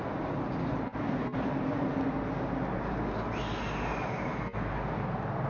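Steady outdoor street ambience, a low traffic hum, with a short falling high whine about three and a half seconds in.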